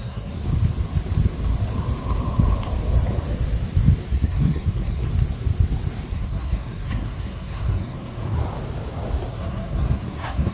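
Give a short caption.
Crickets trilling in one steady, unbroken high tone over a low, uneven rumble.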